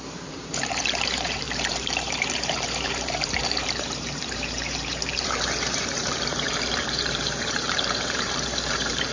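Water pouring and trickling into an aquarium, splashing steadily across the surface with small drips and gurgles; it grows louder about half a second in.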